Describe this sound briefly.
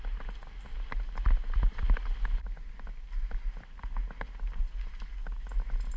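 Downhill mountain bike riding over a dirt trail, heard from a helmet-mounted camera: constant wind rumble on the microphone with tyre noise and frequent sharp knocks and rattles as the bike hits bumps.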